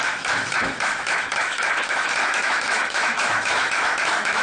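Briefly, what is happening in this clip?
Small audience applauding.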